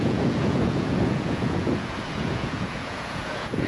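Wind blowing on the microphone: an uneven low rushing noise that rises and falls.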